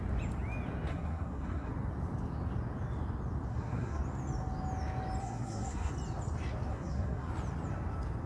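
Birds chirping with short, scattered calls, thickest in the middle, over a steady low rumble.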